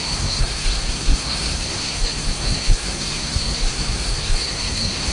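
Insects chirring steadily at a high pitch over the hiss of an old recording, with faint irregular low bumps.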